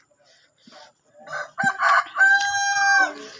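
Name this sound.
rooster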